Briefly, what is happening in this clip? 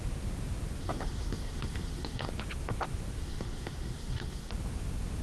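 Computer mouse clicking: scattered sharp clicks, a few at a time.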